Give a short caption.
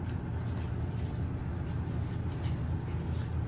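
Steady low hum.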